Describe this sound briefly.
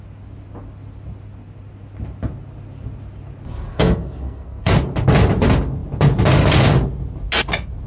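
Rusty steel parts of an antique electric chisel being handled and taken apart on a workbench. There are a few heavy knocks and clunks.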